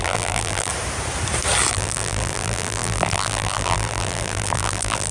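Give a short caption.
Knife cutting raw meat into chunks on a wooden board: soft scrapes and small clicks of the blade against the wood.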